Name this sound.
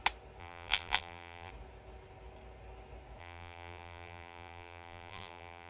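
transmitter controls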